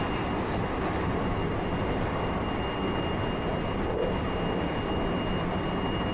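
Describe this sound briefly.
Running sound inside a JR West 223 series 5000 electric train with Mitsubishi IGBT inverters, moving at speed: steady rolling and wheel-on-rail noise with a steady high tone.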